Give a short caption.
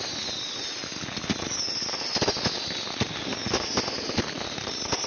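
Fireworks going off in a rapid barrage: constant crackling and sharp pops.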